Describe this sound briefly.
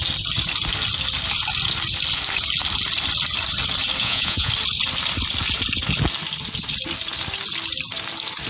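Fish sizzling steadily as it fries in hot oil in a black iron pan.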